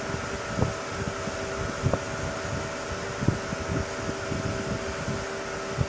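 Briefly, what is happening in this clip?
Steady machinery hum holding a few fixed pitches, under irregular low gusts of wind buffeting the microphone.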